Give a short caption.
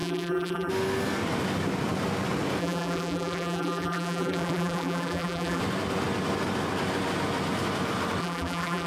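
Vespa scooter engine running steadily as it rides along, heard from onboard.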